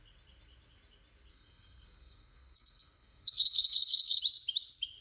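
European goldfinch singing in its cage: soft high twittering, then a loud sharp note about two and a half seconds in, followed by a loud, rapid trill of repeated high notes for about two seconds.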